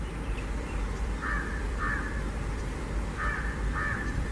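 A crow cawing, two pairs of harsh caws about two seconds apart, over a steady low background noise. A low rumble starts building near the end.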